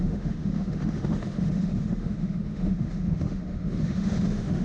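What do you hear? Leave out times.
Steady running noise of a dog-drawn rig moving over a snowy road, with wind on the microphone.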